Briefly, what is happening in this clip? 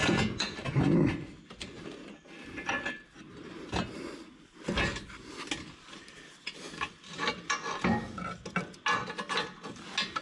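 Hand tools clinking, scraping and knocking on the metal of a tractor's exhaust manifold as it is bolted back on with new gaskets.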